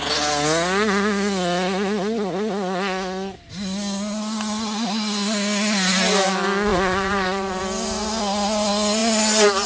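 Husqvarna TC85 85cc two-stroke motocross bike ridden hard, its engine pitch rapidly rising and falling with throttle and gear changes. It cuts out briefly about three and a half seconds in, then holds high revs with small wavers and is loudest just before the end.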